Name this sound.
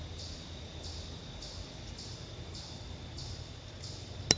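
folding knife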